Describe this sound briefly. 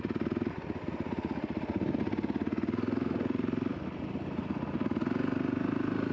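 Honda CRF450R single-cylinder four-stroke dirt bike engine running under way as the bike is ridden.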